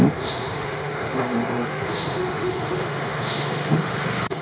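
Insect buzzing: a steady high whine with a downward-falling call repeated three times, about every one and a half seconds. A few short low sounds come over it, the loudest just after the start.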